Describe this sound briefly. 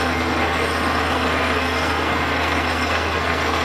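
Truck-mounted borewell drilling rig running steadily under load while drilling: engine and compressor drone with hammering from the drill. Water and slurry are splashing out of the bore around the casing.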